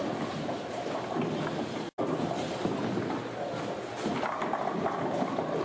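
Busy bowling alley din: bowling balls rumbling down the lanes and pins crashing across the house, over crowd chatter. The sound drops out for an instant about two seconds in.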